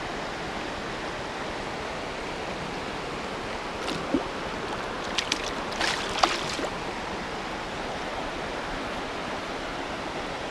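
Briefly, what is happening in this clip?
Steady rush of a flowing mountain stream.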